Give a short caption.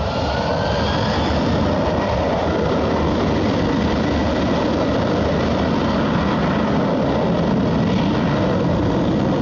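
Twin jet engines of an Airbus A330-200 running loud and steady on the runway.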